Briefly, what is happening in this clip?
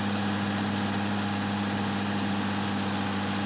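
Massey Ferguson 399 tractor's six-cylinder Perkins diesel engine running at a steady, unchanging speed as the tractor drives along, a loud constant drone.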